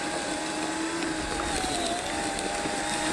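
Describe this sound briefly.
Small 2.5-amp electric tiller running steadily, its motor whine wavering slightly in pitch as the tines churn through soil and weeds.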